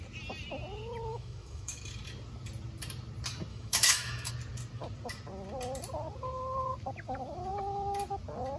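Hens making drawn-out, rising-then-level calls, once early on and then several in a row through the second half. Between them come light clicks and one sharp metallic clink about three and a half seconds in, from a nut and bolt being fitted through the lock hole of a metal coop-run door.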